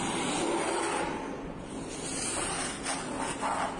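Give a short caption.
Paint being dragged across a large flat board with a painting tool, in repeated scraping strokes.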